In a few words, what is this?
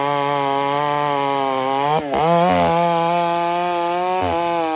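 chainsaw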